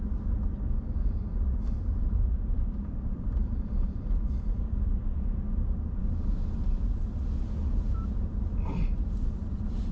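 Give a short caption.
Steady low engine and road rumble heard from inside a vehicle's cab while driving along a town street.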